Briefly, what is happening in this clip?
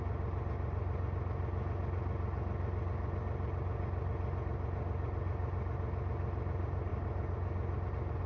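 A heavy truck's engine running steadily at low speed, heard from inside the cab, with a strong low hum.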